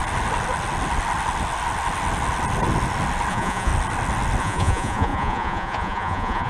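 Steady wind rush buffeting the microphone of a camera mounted on a road bike riding at racing speed in a bunch, mixed with tyre noise on asphalt. A thin high hiss in the noise drops away about five seconds in.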